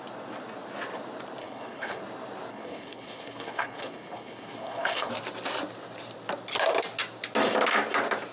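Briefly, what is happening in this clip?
Clattering and knocking of equipment being handled in a hard plastic carrying case, with scattered sharp clicks.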